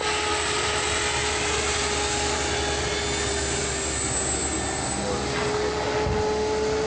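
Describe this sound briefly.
Radio-controlled model helicopter flying: a steady whine of motor and rotor whose pitch slowly rises and falls as it manoeuvres.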